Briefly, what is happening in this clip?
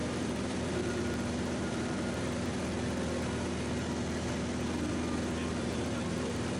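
Single-engine light aircraft's piston engine and propeller droning steadily in cruise, heard from inside the cockpit, with a constant rush of air over the airframe.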